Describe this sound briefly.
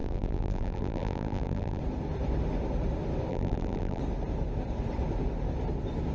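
Chicago CTA Orange Line rapid-transit train running along the track, heard from inside the car: a steady, low rumble of wheels on rail.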